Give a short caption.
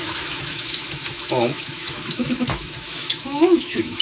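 Food sizzling in hot oil in a wok.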